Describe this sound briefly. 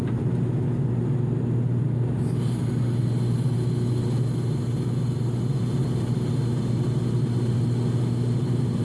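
Cabin drone of an ATR 72-500 turboprop in climb: a loud, steady propeller hum from the engine just outside the window.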